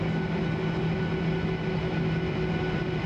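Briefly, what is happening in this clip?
Cabin sound of a Boeing 737-700 taxiing on the ground, its CFM56-7B engines running at low taxi power. It is a steady drone carrying several unchanging tones, the strongest of them low.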